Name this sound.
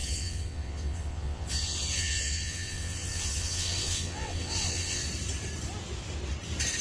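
freight train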